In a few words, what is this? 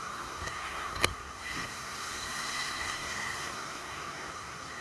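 ocean surf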